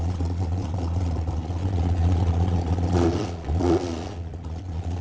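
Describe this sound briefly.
Drag-racing car engines rumbling steadily.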